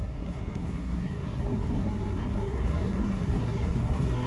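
Mitsubishi L200 pickup's turbo diesel engine pulling hard under acceleration, heard from inside the cab with road noise. The revs climb from about 2,500 to nearly 4,000 rpm and the sound gets slightly louder as speed builds.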